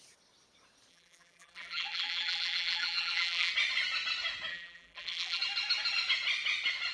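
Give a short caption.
Oriental pied hornbill calling loudly.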